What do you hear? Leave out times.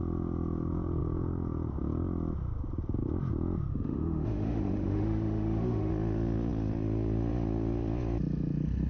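Dirt bike engine running under way on a dirt track, its revs rising and falling repeatedly as the rider opens and closes the throttle and shifts. A steady hiss sits over it.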